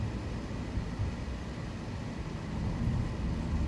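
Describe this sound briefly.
A car driving.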